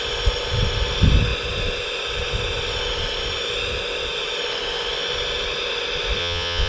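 Steady high electric whine of a scale RC hydraulic excavator's pump motor, wavering slightly in pitch as the machine works, with a few low thumps about a half to one seconds in.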